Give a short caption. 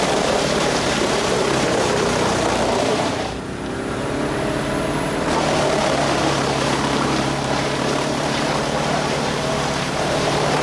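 Scania V8 engine driving an ERJO 9/93 drum wood chipper, running steadily.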